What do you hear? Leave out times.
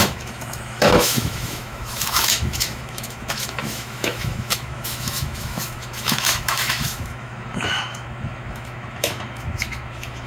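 Off-camera handling noise: irregular rustling and crackling with many small clicks and a few sharper knocks.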